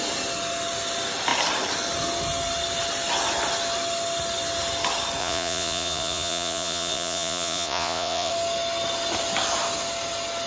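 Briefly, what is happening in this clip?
Carpet extractor's suction motor running with a steady whine while its wand draws water out of a shag rug.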